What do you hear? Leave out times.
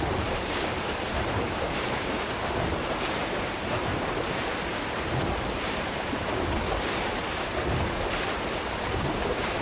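Archimedes screw hydroelectric turbine turning in a river, water rushing and churning out at its outfall, with a regular splash repeating as it turns.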